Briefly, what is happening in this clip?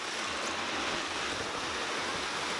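Steady rushing spray of water on the inflatable waterslide.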